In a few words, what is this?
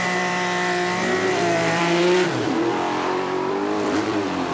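race car engine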